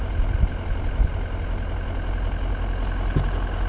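Vehicle engine idling steadily with a low hum.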